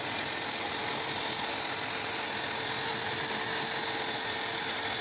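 Pet blow dryer running at a steady speed: a loud rush of air with a constant motor hum, cutting in suddenly at the start and holding unchanged.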